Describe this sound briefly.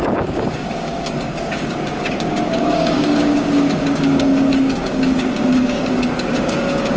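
Cab of a 1960 Bern Standard tram: traction motor and gear whine falling slowly in pitch as the car slows, over the steady rumble of steel wheels on rail.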